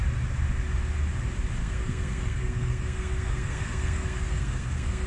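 Car ferry's engines running with a steady low rumble while its propellers churn the water close by, and a faint hum comes and goes from about two seconds in.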